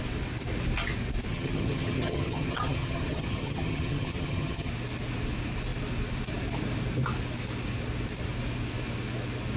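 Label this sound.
mouse clicks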